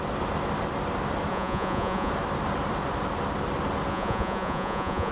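A 2015 Ford Transit's 3.5-litre V6 idling steadily with cylinder 5 misfiring: its ignition coil gets too weak a control signal to fire.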